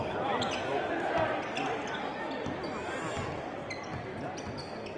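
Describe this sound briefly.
A basketball being dribbled on a hardwood gym floor, repeated sharp bounces over a steady murmur of indistinct crowd chatter echoing in the hall.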